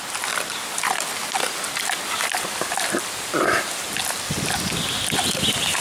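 German Shepherd's wet mouth sounds close to the microphone: scattered sharp clicks and smacks of chewing and licking, with a short snuffle about halfway through.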